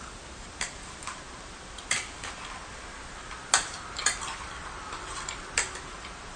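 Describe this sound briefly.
Eating sounds: a fork clicking and scraping on a plate.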